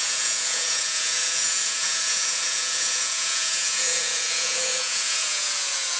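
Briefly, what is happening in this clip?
Metabo HPT 5-inch, 10.5-amp angle grinder switched on with its paddle switch, its whine rising quickly to full speed.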